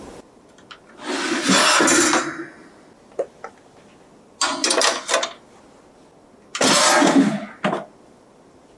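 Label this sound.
toaster oven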